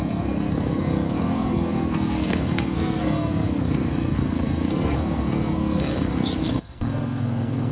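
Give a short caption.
A sport bike's engine running and revving through a long wheelie, with its pitch rising and falling.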